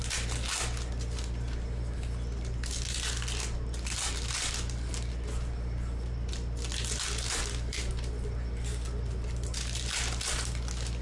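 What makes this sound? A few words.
card pack wrapper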